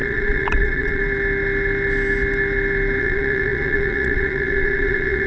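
Diver propulsion vehicle's electric motor and propeller running at a steady speed underwater: a constant whine at an unchanging pitch over a low rumble, with one brief click about half a second in.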